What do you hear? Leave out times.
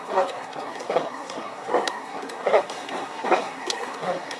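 JR West 283 series 'Ocean Arrow' electric express train running at speed, heard from inside the front car: a steady running rumble with a repeated clickety-clack of wheels passing over rail joints.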